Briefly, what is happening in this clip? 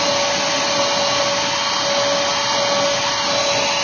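Cordless battery-powered vacuum cleaner running steadily while vacuuming a carpet: a constant rush of air with a steady motor whine.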